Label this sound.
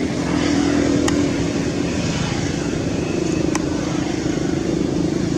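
vehicle engine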